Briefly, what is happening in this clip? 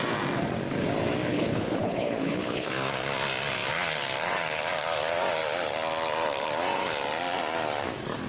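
Dirt bike engine revving hard on a steep hill climb, its pitch sweeping up and down over and over with throttle and gear changes.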